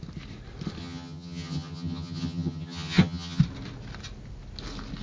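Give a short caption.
Gloved hands handling silicone putty and pressing a putty stamp onto a cutting mat: faint rubbing and handling noise with a few soft taps.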